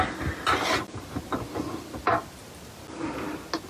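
Small taps and rustles of a thin cutting die and stamped cardstock being lined up by hand on a die-cutting machine's cutting plate, with a few soft clicks, the loudest just after two seconds in.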